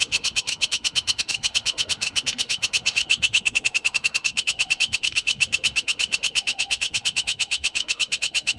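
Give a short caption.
Walang kecek, a bush cricket (katydid), singing a continuous, rapid pulsed trill with a high, ringing pitch, unbroken throughout.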